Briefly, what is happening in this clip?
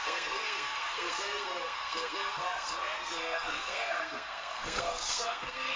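NFL game broadcast playing quietly: commentators calling the play over steady stadium crowd noise.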